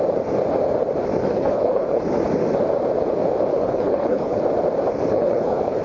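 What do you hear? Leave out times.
Steady, muffled in-flight noise of a Raptor 1600 electric FPV plane, picked up by its onboard camera: a constant rush of propeller and airflow with no change in pitch.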